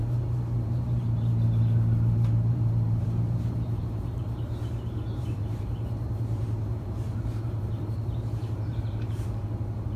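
A steady low hum with a few even pitch lines, like a motor or appliance running. Over it are faint soft scratches and ticks from a makeup brush being swept over the face.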